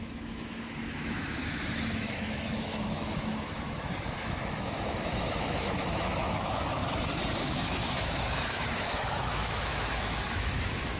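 Heavy truck pulling a trailer driving past on a wet road: engine and tyre noise grow louder as it approaches, are loudest as it passes about two-thirds of the way through, then ease off.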